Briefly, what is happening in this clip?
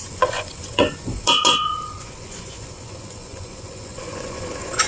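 A spoon stirring squid, shrimp and fish pieces in a stainless steel pot, knocking and scraping against the pot's sides, over a faint sizzle of the seafood frying in olive oil. A few scattered knocks come first.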